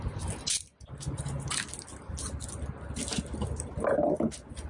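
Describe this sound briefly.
Small wood and twig fire crackling with many short pops in a steel firepit.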